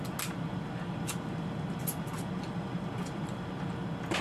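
Scattered small clicks and cracks of crab shells being picked apart and eaten by hand, with one sharper snap near the end, over a steady low hum in the room.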